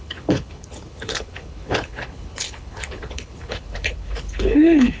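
Close-miked chewing of spicy chicken feet: wet, crunchy bites and chews in quick irregular strokes. Near the end comes a short hummed 'mmm' of enjoyment with a rising-then-falling pitch.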